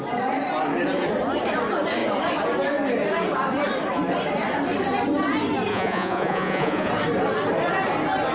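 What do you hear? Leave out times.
Many people talking at once in a crowded room: continuous overlapping chatter with no single voice standing out.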